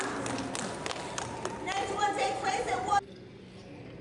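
Chatter of people in a large hall with scattered sharp clicks, and one voice standing out from about two seconds in. A little past three seconds the sound cuts off abruptly to a quieter room hum.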